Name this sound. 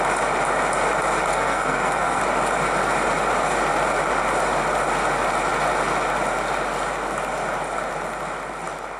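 applause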